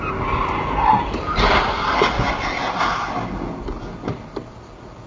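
Car tyres skidding with a squeal that fades about half a second in, followed by a thump and a burst of noise, after which the sound dies down.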